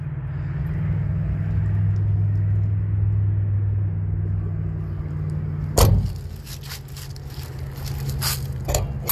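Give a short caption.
A vehicle engine running steadily.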